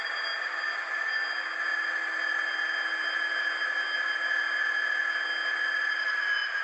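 Diesel engine sound from the DCC sound decoder of N gauge Dapol Class 66 models, played through their tiny onboard speakers: a steady engine sound with a high whine that holds nearly level in pitch. A low hum drops out shortly before the end.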